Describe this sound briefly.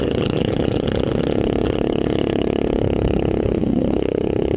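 A small mini-bike engine racing at full throttle, its pitch climbing under acceleration and dropping briefly several times as the throttle is eased off. Wind rushes over the helmet-mounted microphone throughout.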